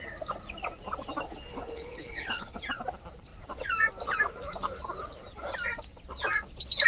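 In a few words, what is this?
chicken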